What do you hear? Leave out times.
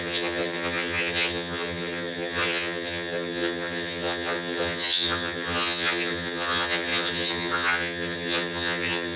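Close-up eating sounds: chewing and mouth clicks while fingers mix chicken curry and cauliflower rice, heard as scattered small clicks over a steady high whine.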